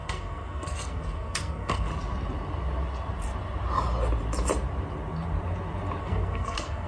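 Eating kina, New Zealand sea urchin roe, from a plastic pottle: a metal fork clicks and scrapes against the tub several times between soft wet chewing sounds, over a low steady hum.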